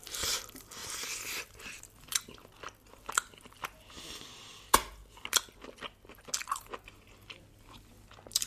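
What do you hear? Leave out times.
Close-miked eating sounds: biting and chewing naan and sauce-coated chicken, irregular crunches and sharp clicks.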